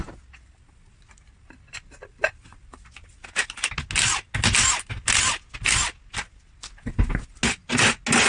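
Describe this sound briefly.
Rapid metallic clinks, clatters and scrapes of hand tools and fasteners as a car's front wheel and front wing are taken off.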